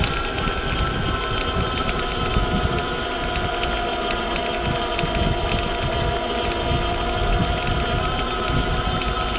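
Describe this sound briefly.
Wind buffeting the microphone of a bike-mounted action camera while riding, with a steady high whine and lower hums from the moving bike.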